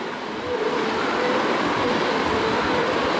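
Steady mechanical hum of background machinery, even and unbroken, with a faint held tone in it.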